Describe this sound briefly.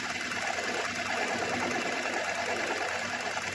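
Metal lathe running steadily.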